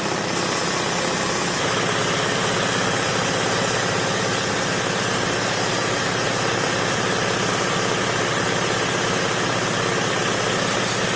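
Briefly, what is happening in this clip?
Large band saw with big spoked wheels in a wooden frame running steadily while its blade rips through timber boards.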